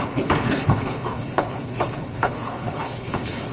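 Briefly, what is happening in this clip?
Wooden spoon stirring and knocking against a nonstick frying pan of caramelizing sugar.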